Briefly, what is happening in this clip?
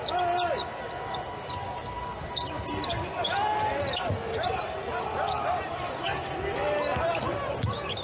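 Court sound of a basketball game on hardwood: a ball dribbling and sneakers squeaking in short, repeated chirps.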